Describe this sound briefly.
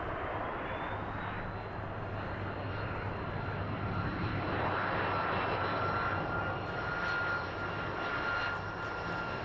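Bombardier CRJ-900 jet's twin turbofans on landing approach and rollout, with a steady rush and a whine that falls in pitch as it passes.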